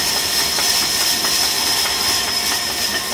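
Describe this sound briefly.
Belt-driven sawmill saw and its electric motor running steadily, a continuous mechanical rattle with a steady high whine.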